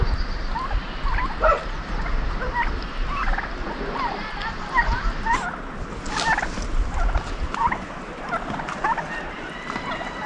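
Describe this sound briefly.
A flock of turkeys giving many short, overlapping calls as they forage.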